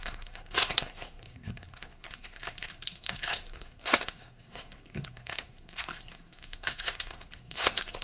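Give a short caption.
Cellophane wrappers of trading-card cello packs crinkling and tearing as packs are ripped open and handled, in a steady run of irregular sharp crackles.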